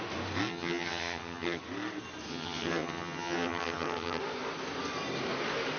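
Monster truck's supercharged V8 revving hard several times in quick succession, its pitch swooping up and falling back about once a second, over the noise of a stadium crowd.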